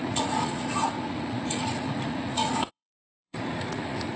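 Metal spatula stirring and scraping mutton pieces around a metal kadai, four scrapes spaced under a second apart, over a steady hiss and low hum; the sound drops out for a moment about two and a half seconds in.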